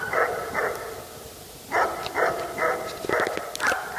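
Dogs barking in quick volleys of several barks each, with a pause of about a second between volleys. A few sharp clicks come near the end.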